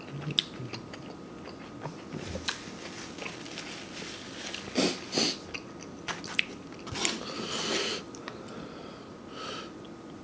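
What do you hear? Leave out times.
Close-miked chewing and wet mouth sounds of a person eating, with many small clicks and smacks.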